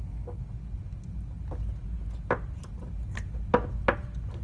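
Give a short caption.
Scattered sharp clicks and light knocks as small suppressor parts and a grease brush in a metal tin are handled on a wooden workbench.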